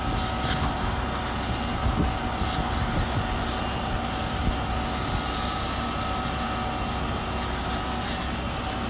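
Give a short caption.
Fire engine's motor and pump running at a steady pitch to feed the hose lines, with a constant hum over the hiss of water spraying onto the burning pickup.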